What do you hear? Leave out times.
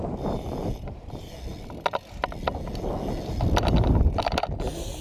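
BMX bike riding on a concrete skatepark surface: a steady low rumble of the tyres rolling.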